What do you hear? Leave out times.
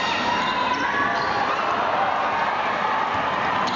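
Basketball game sound in an echoing gym: a crowd of voices calling and shouting, with a basketball bouncing on the court.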